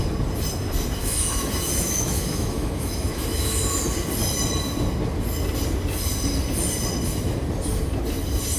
Scheepmakersstraat, The Hague, The Netherlands - road under the bridge
Train, leaves, cars. Zoom H1. Binckhorst project page.
Nederland, European Union